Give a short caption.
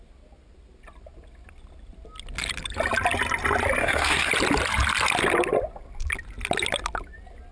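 Muffled underwater sloshing and gurgling heard by a submerged action camera.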